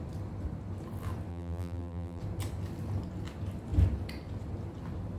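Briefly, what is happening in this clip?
Close-up eating sounds of crispy deep-fried tilapia and rice eaten by hand: scattered crunches, mouth smacks and light clicks of plates, over a steady low hum.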